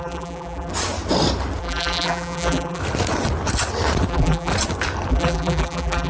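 Instant noodles being slurped and chewed close to the microphone: a couple of slurps about a second in, then a run of quick wet clicks and smacks of chewing. A steady low hum runs underneath.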